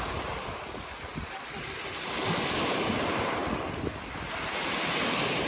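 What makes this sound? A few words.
sea waves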